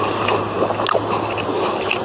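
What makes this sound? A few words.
chewing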